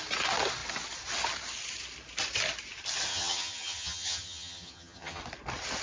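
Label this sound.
bag rustling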